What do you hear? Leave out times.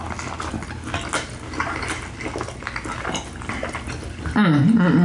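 Close-miked chewing and wet mouth sounds of eating a fajita, with small irregular smacks and clicks.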